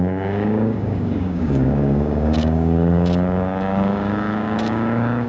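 A car engine accelerating, its pitch rising, dropping back about one and a half seconds in as it shifts gear, then rising again through most of the rest. Several sharp clicks are heard over it.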